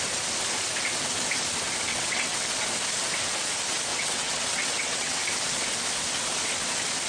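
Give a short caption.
Heavy downpour.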